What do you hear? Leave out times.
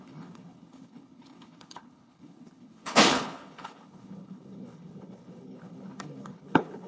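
Food tin and utensil being handled.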